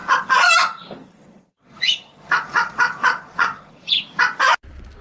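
Poultry clucking and calling: a few quick calls at the start, then a run of short, evenly spaced clucks, about three or four a second. The calls stop suddenly near the end.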